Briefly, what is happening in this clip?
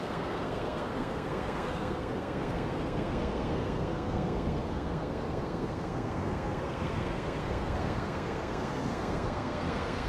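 Pacific Ocean surf breaking and washing up a sandy beach in sheets of foam. It makes a steady rush of water that swells and eases as the waves come in.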